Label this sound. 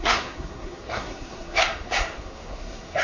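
dog bark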